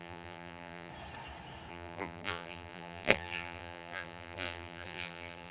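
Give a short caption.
A man breathing hard, winded from a set of burpees.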